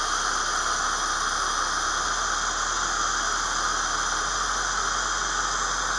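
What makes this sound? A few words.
dental drill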